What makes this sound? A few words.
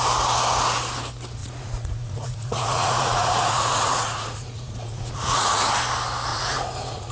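trowel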